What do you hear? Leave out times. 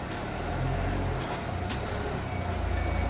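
Olive mill machinery running with a steady low hum, crushing and milling the olives into paste.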